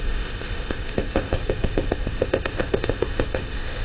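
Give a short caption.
A Memento ink pad dabbed over and over onto a clear photopolymer stamp.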